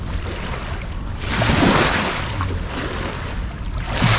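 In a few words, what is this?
waves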